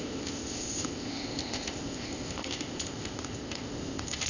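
Knife blade cutting and scraping along the clear plastic seal of a CD package, with a few sharp plastic ticks about two and a half seconds in and again near the end, over a low steady hum.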